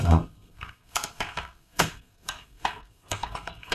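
Typing on a computer keyboard: an uneven run of single keystrokes as a short line of text is entered.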